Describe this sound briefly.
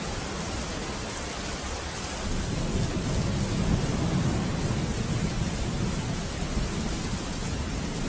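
Thunderstorm: steady rain hissing, with deep rolls of thunder.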